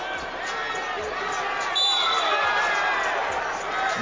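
Basketball arena crowd noise with shoes squeaking and a ball bouncing on the court. About halfway through, a referee's whistle blows shrilly for a foul, fading out over about a second.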